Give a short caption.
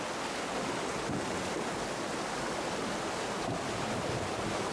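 Whitewater rushing over rocks in a shallow river chute just above a falls: a steady roar of water that grows slowly.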